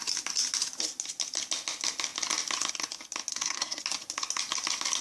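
A spoon stirring water and body wash briskly in a clear plastic cup, with rapid clicking against the cup's sides, whipping the mixture into foam.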